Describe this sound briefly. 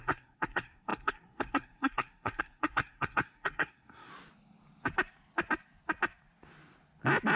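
Duck quacking in quick runs of short, close calls.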